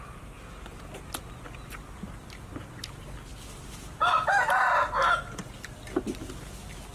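A rooster crows once, about three and a half seconds in, in a single call lasting a little over a second.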